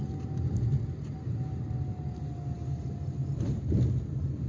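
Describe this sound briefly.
Car cabin noise while driving.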